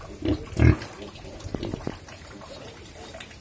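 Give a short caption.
Pigs grunting: three short grunts.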